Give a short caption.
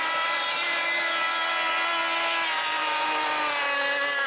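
Racing outboard motor on a small hydroplane running flat out as the boat speeds past.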